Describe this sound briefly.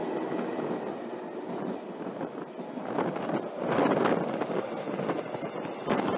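Two passenger trains running past a station platform on neighbouring tracks.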